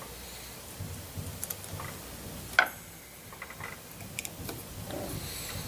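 Small metal parts being handled: a retaining plate settled onto a high-pressure vessel's cup seal assembly and a hex driver fitted into its screws, with low rubbing and scraping, a few light ticks, and one sharp metal click about two and a half seconds in.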